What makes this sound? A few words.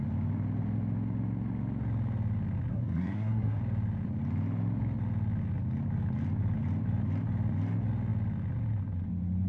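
truck engine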